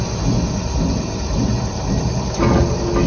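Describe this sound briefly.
A steady low rumble overlaid with a layer of high steady tones.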